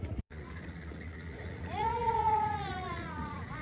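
A young child's cry: one long wail nearly two seconds long, starting high and sliding slowly downward with a small upturn at the end, over steady background noise.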